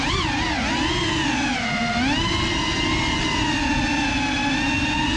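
GEPRC Cinelog 35 ducted cinewhoop quadcopter's brushless motors and propellers whining in flight. The pitch wavers quickly with throttle changes, dips about one and a half seconds in, then holds fairly steady.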